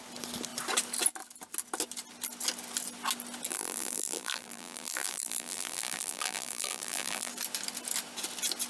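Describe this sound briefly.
Irregular clicks, taps and rattles of small metal and plastic parts as a Sony UVW-100P camera is taken apart by hand, its circuit boards, screws and cable connectors being lifted out and handled. A faint steady hum sits underneath.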